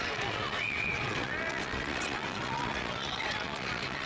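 Several distant shouted calls from footballers and onlookers across an open football ground, over a steady low background noise.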